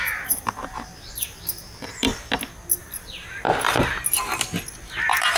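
Metal spoon clinking and knocking against a plastic blender jar and ice-cream tub as scoops of ice cream are dropped in: a handful of sharp clicks spaced about a second apart.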